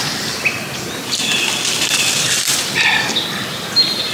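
The Seyvum CS-BM11 cordless mini chainsaw's electric motor winds down in the first half-second. After that there is quiet outdoor ambience with a few short bird chirps and several light clicks.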